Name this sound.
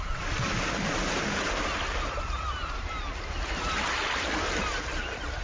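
ocean waves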